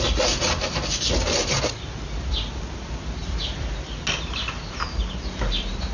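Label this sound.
pastel on paper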